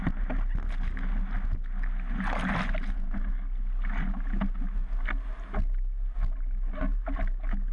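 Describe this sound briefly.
Water rushing and splashing around a surfboard-mounted GoPro Hero 3, heard through its sealed waterproof housing, with frequent sharp splashes and knocks of water hitting the case over a steady low rumble.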